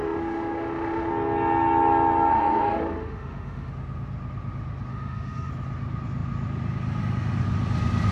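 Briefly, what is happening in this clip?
Freight train cars passing close by with a steady rolling rumble and rattle.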